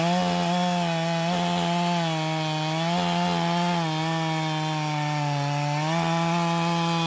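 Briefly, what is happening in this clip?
Clone Husqvarna 395 two-stroke chainsaw cutting a log at full throttle.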